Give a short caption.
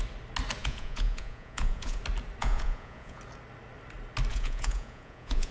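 Typing on a computer keyboard: irregular runs of key clicks broken by short pauses, over a faint steady low hum.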